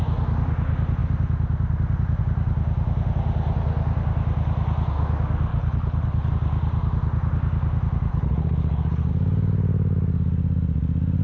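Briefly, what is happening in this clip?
Vehicle engine during a ride: it holds a steady note.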